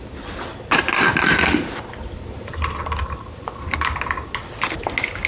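Milk tea poured from a glass bottle onto ice cubes in a drinking glass: a short clattering burst of ice and glass about a second in, then softer pouring and scattered clinks and taps as the bottle and glass are handled on the table.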